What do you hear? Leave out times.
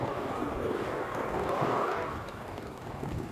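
Wind buffeting the microphone of a bicycle-mounted phone while riding, over road traffic noise.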